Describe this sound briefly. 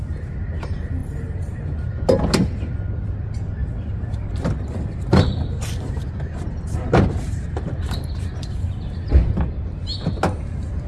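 Subaru Outback Wilderness's plastic rear bumper cover being pressed back onto the car.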